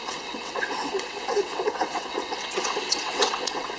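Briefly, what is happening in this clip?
Busy irregular wet clicking and smacking from Schnauzer puppies suckling at their mother, mixed with the mother's crunching of dry kibble.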